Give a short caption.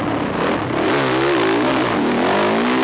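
Yamaha YZ450F motocross bike's four-stroke single-cylinder engine being ridden hard, revving up and down over and over as the rider works the throttle and gears around the track.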